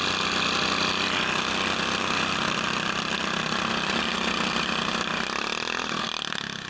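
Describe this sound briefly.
Racing riding lawn mower's small engine running hard, heard close up.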